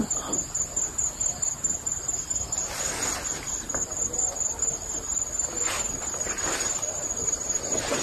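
Insects trilling steadily in a high, rapidly pulsing tone, with soft rustling of leaves and vines a few times, more often near the end.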